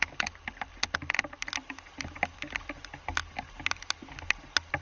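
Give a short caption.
River Lagan rapids rushing over rocks close to the microphone: a steady rushing with a low rumble, dotted with frequent irregular sharp splashes.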